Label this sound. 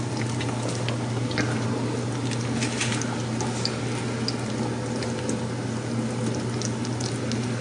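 kitten claws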